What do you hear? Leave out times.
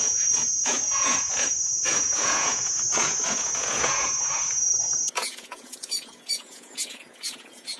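Fresh banana leaves crackling and rustling as a cleaver slices the midribs away and the leaves are handled, over a steady high insect drone.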